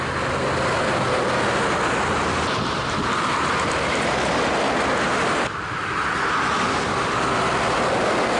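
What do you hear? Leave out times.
Scania truck engine running with road noise at steady speed, a low engine hum under a hiss of tyres and wind.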